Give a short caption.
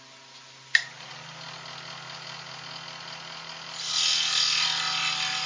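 Scroll saw cutting through a wooden board, a steady rasping buzz of the reciprocating blade.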